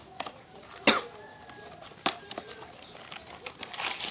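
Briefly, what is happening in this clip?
Crinkling and rustling of a Pocky pack's plastic wrapper and cardboard box as they are handled and opened.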